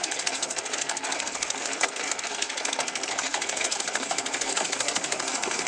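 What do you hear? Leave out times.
Belt-driven corn chopper (fodder cutter) powered by an animal treadmill, running with a fast, even mechanical clatter as corn stalks are fed into its knives.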